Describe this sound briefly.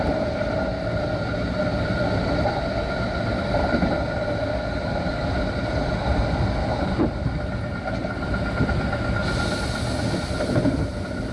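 Onboard running sound of a Keikyu 1500-series electric train with chopper control.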